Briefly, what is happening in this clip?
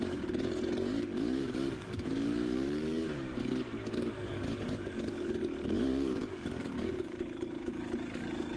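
KTM 300 XC two-stroke single-cylinder dirt bike engine being ridden, its pitch rising and falling over and over as the throttle is worked.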